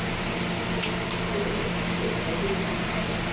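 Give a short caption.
Steady low mechanical hum while thick curry gravy is stirred in an aluminium kadai, with a few light clicks of the metal spatula against the pan.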